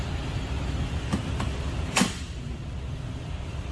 Sound effects > Other mechanisms, engines, machines
This sound captures the mechanical click when an electric panel switch is shut off.